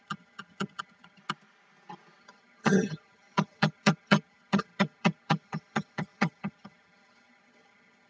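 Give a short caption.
Clicking at a computer.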